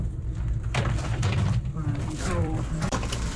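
Indistinct talk over a steady low hum, with two sharp knocks about half a second in.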